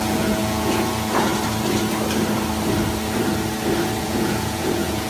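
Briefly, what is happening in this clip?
Steady machine hum with several fixed tones, under a faint hiss of spraying water mist.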